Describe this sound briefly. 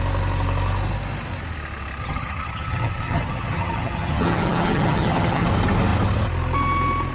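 Truck engine running.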